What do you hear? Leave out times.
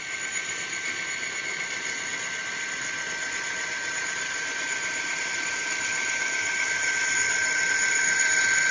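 N scale Bachmann Dash 8-40CW model diesel locomotive with a DCC sound decoder, running with its train past the microphone: a steady high whine with running noise from the small speaker and mechanism.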